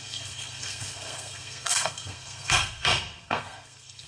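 A knife chopping raw chicken on a cutting board: four sharp knocks, the last three close together.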